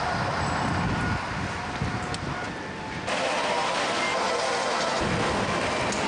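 Street traffic noise, with buses and cars on a rain-wet road. The sound turns abruptly to a brighter, steady hiss a little over three seconds in.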